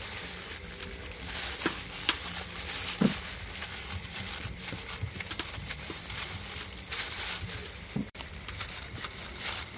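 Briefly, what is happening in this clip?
Kitchen knife cutting through red dragon fruit, with scattered soft cuts and light knocks of the blade and fruit, over a steady high chirring of insects.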